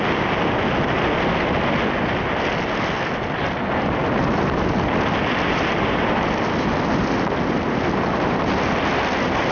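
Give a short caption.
Airflow buffeting the microphone of a camera carried on a paraglider in flight.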